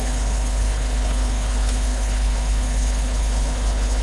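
Steady electrical mains hum and hiss picked up by the recording microphone: a low drone with a row of steady higher tones above it.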